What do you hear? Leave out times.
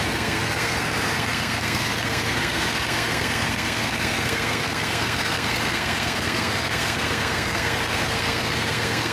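An engine running steadily at one even speed, a constant drone that does not change.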